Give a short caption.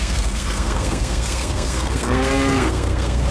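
Bulls munching and chewing elephant grass at a wooden feed trough, over a steady low rumble.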